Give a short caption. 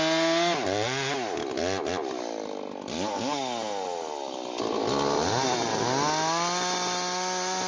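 Two-stroke gas chainsaw cutting through a firewood log, the engine held at a steady pitch under load.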